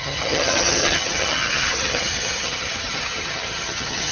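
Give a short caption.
LEGO train running around plastic track, its motor and wheels making a steady whirring rattle.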